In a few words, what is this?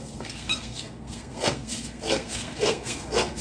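oil filter cutter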